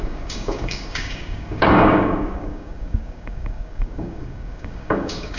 Sound effects > Objects / House appliances
Bomb shelter door locking mechanism 3
In the basement of our apartment building, there is a bomb shelter with heavy metal doors, kind of like submarine doors. This is the sound of its locking mechanism.